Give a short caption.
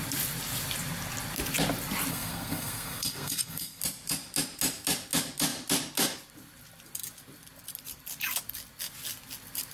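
Knife work on a wooden cutting board while a conger eel is cut and filleted: scattered sharp knocks of the blade and hand on the board.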